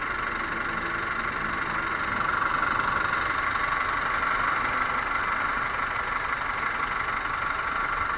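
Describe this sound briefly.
Honda CBR250 motorcycle engine idling steadily while stopped.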